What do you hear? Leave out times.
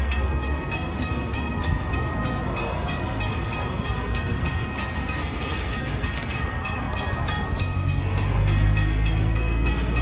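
Railway level-crossing warning bell ringing continuously in rapid, even strikes, with the barriers down and the lights flashing for an oncoming train.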